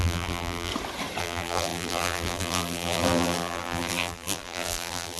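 Splashing and shallow surf washing over shingle as a hooked smoothhound shark is brought out of the water onto the beach, with a few sharp clicks in the second half.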